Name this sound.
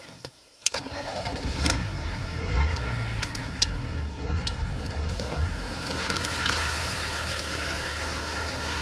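diesel engine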